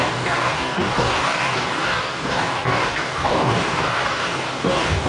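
Wooden spoon stirring and scraping frying chicken and vegetables in a metal kadai, in irregular strokes over a light sizzle.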